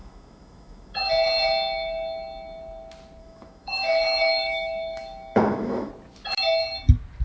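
Doorbell chime ringing three times, about two and a half seconds apart; each ring is a bright multi-note tone that dies away, and the third is cut off short. A brief rush of noise and a few low thumps come near the end.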